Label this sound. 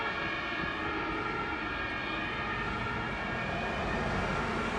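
fire engine siren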